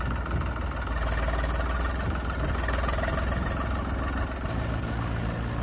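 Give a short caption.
Recorded diesel tractor engine sound running steadily at idle, dubbed over the toy tractors.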